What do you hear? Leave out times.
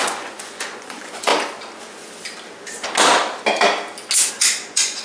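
Refrigerator door and a drink can being handled: a string of sharp knocks and clicks.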